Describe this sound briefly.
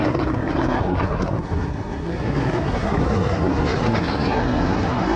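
Strong mountain wind buffeting the camera microphone, a loud gusting rumble. A faint steady whistling tone comes and goes within it.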